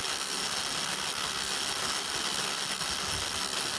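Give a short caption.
Cartridge tattoo machine running steadily with a fine buzzing hum while lining a tattoo into skin.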